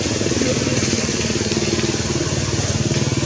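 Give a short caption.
A motor vehicle engine running steadily.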